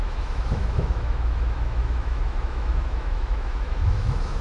all the mornings of the ... - jan 16 2013 wed
16 January 2013, 08:05